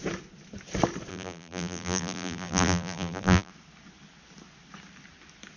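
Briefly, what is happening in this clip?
Bakcou Grizzly electric scooter ridden over rough trail.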